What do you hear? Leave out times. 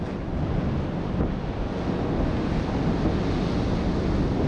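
Wind buffeting the microphone over the steady wash of sea surf breaking against the rocks.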